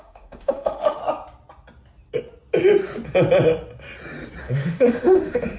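Two men laughing in several bursts, the loudest about two and a half seconds in.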